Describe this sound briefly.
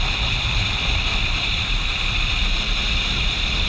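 Motorcycle riding at road speed: steady wind rush over the microphone with engine and tyre rumble underneath.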